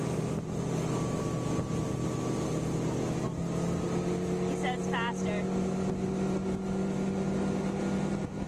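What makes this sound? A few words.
motorboat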